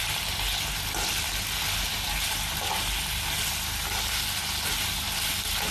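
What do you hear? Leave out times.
Shredded boiled chicken sizzling in oil in a non-stick pan while a spatula stirs and turns it. A few sharp taps and scrapes of the spatula on the pan sound through the steady sizzle.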